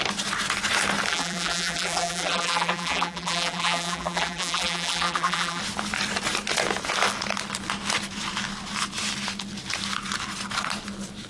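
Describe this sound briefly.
Close-up crunching and chewing by a human mouth.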